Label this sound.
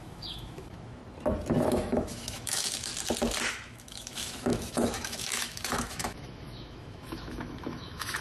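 blender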